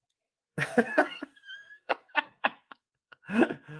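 A man coughs sharply about a second in, after a sip of whiskey, then breaks into a few short, breathy bursts of laughter.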